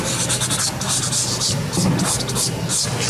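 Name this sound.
finger rubbing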